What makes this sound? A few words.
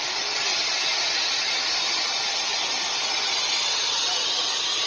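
hiss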